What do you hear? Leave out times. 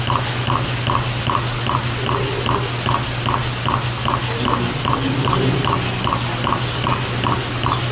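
Twin-cylinder steam engine running steadily.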